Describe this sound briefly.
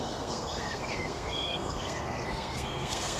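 Small birds chirping and singing, many short overlapping calls, over a steady background rush.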